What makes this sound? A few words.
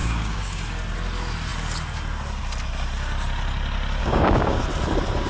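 armoured vehicle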